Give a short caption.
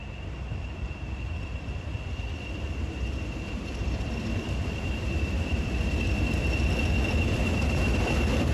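British Rail Class 20 'Chopper' diesel locomotive running through a station.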